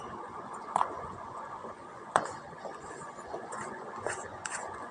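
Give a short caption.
Wet multani mitti (Fuller's earth) paste being stirred and scraped around a steel bowl with a lump of clay: a soft, continuous crackling scrape with scattered sharp clicks.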